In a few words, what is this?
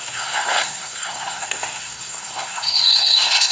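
animal call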